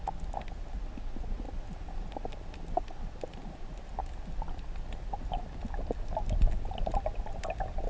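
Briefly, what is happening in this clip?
Muffled gurgling and bubbling of water heard through a camera held underwater while snorkelling over a coral reef.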